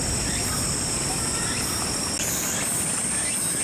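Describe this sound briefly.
Steady chorus of singing insects.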